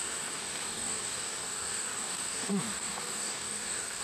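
Honey bees humming steadily from an open hive, a continuous even buzz of the colony.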